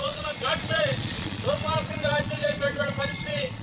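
A person's voice speaking or calling out, with an engine starting to run steadily underneath about one and a half seconds in.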